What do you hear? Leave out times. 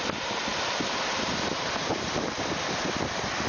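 Steady loud rushing hiss of a volcanic steam vent and a hot stream running over rocks, with wind buffeting the microphone.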